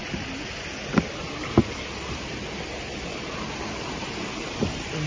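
Shallow creek water running over rocks, a steady wash, broken by a few sharp thumps, the loudest about one and a half seconds in.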